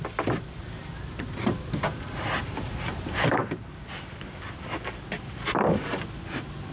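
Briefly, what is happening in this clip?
Sawn wooden boards being handled and laid onto a log frame, rubbing and clattering.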